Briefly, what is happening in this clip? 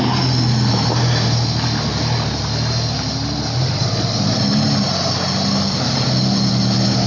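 Off-road 4x4 engines revving up and down in short bursts as the trucks crawl over rock ledges.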